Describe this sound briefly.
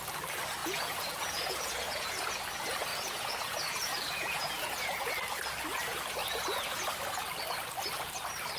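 Steady trickling, running water, with small chirps scattered through it.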